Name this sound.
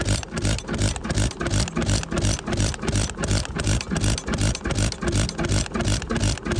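hot-bulb engine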